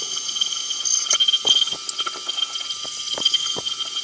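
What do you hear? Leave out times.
Milling machine drilling into a metal block with a twist drill: a steady high whine from the running spindle, with irregular small clicks and crackles as the drill cuts and chips break off.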